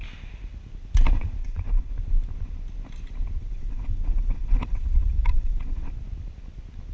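Handling noise from a compound bow: a sharp knock about half a second in, then scattered clicks and light rattles that stop about five and a half seconds in.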